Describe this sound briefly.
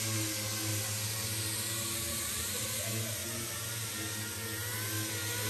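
Two pneumatic dual-action (DA) sanders with 80-grit paper running on a truck roof, grinding off delaminating clear coat. The sound is a steady air-motor whine over a gritty hiss, and the whine wavers slightly in pitch as the pads work.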